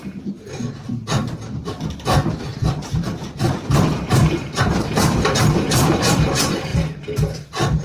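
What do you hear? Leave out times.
Spokeshave shaving a wooden axe handle blank in quick repeated scraping strokes.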